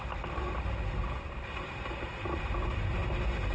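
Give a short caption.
Wind noise from the airflow over a hang glider's on-board camera microphone in flight: a low rumble that swells and eases.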